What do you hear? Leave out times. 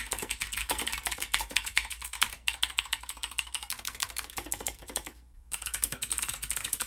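Fast typing on clicky mechanical keyboards: dense runs of sharp key clicks, played as back-to-back runs with three short pauses between them. The runs go from Cherry MX Blue switches on a Thermaltake MEKA Pro, to Razer Green switches on a Razer BlackWidow X Chroma, to a third board, ending on a keyboard with generic Cherry-clone blue switches.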